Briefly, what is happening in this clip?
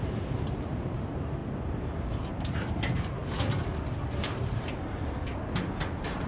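Steady low rumble of wind buffeting the microphone, with city traffic noise underneath.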